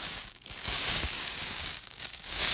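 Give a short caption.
Songbirds chirping, many short overlapping calls.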